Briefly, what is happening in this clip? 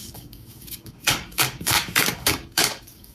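A deck of tarot cards being shuffled by hand, giving runs of crisp card clicks and slaps.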